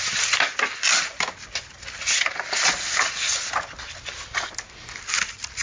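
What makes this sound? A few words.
paper handling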